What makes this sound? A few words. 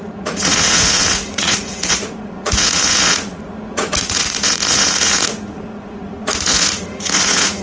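welder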